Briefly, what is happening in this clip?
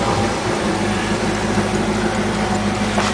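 Tollycraft's port inboard engine just after a cold start.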